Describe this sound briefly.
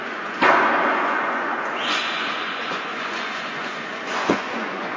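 Ice hockey practice on an indoor rink: skate blades scraping the ice, a string of sharp cracks from sticks and pucks striking, and indistinct shouting voices.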